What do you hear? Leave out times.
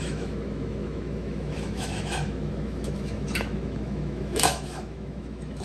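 Large kitchen knife chopping roasted pork belly on a cutting board.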